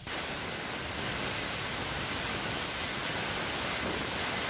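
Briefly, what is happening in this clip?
Compressed air hissing steadily out of an opened air line on a truck's air system.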